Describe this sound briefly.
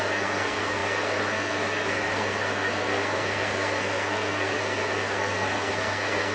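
Electrolux EWF 16589 W front-loading washing machine running with a steady hum while water runs into the drum.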